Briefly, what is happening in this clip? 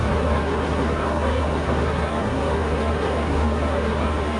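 Cessna 152's four-cylinder Lycoming O-235 engine and two-blade propeller running steadily in flight, heard from inside the cockpit as a constant drone with no change in pitch.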